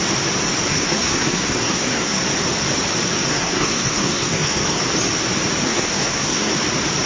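Jungle insects chirping in a steady, unbroken high drone over the even rush of a river running through shallows.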